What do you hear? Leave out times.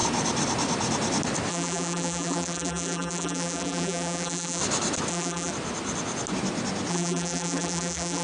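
Colour pencil scratching rapidly back and forth on paper as it shades in a region, pausing briefly now and then.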